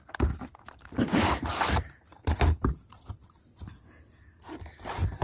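Packaging of a Pokémon card collection box being handled as its contents are pulled out: irregular rustling and scraping, with one sharp click about two and a half seconds in.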